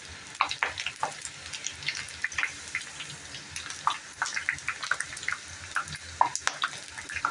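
Murukku deep-frying in groundnut oil in an iron kadai: a steady bubbling sizzle dotted with many small crackles and pops.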